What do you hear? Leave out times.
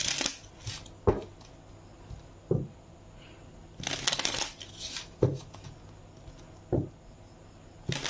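A tarot deck being shuffled by hand.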